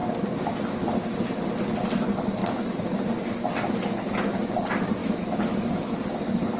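Pots of rice and beans simmering on a gas stove, a steady bubbling with scattered small pops and clicks.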